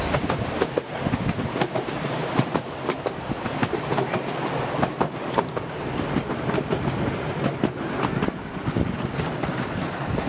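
Miniature railway passenger carriages running along 7¼-inch gauge track, heard from on board: a steady rumble from the wheels with irregular clicks as they pass over rail joints.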